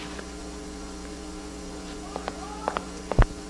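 Steady electrical mains hum in the soundtrack, with a few faint ticks, a faint rising tone about two seconds in, and a sudden low thump about three seconds in.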